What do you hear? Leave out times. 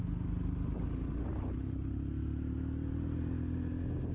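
Dual-sport motorcycle engine running at a steady speed while riding.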